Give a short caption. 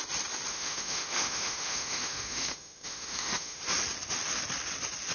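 Crinkling and rustling as a buried find's wrapping is opened by hand.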